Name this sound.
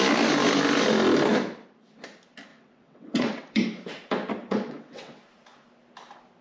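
cordless ratchet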